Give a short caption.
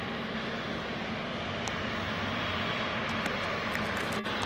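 Boeing 777's twin turbofan engines running at low taxi power as the airliner rolls past.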